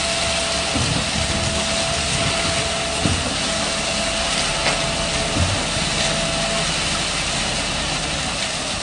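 Concrete pump truck running steadily while it pumps concrete through the boom hose, with two sharper knocks near the middle.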